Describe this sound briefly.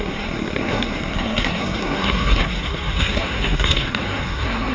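Yamaha YZ250F four-stroke single-cylinder motocross engine heard from the rider's helmet, revving up and falling back again and again as the bike is ridden hard through the gears.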